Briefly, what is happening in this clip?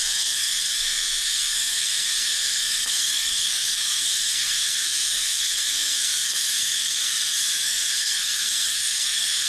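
Dense, steady, high-pitched insect chorus with many small chirps mixed in, running without a break.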